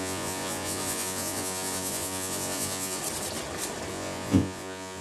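Seasoning shaker shaken rapidly over a pot of pasta: a fast, even run of rattling ticks for about three and a half seconds, then a single low thump near the end, over a steady soft hiss from the pot.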